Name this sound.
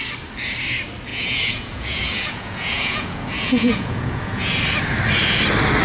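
animal call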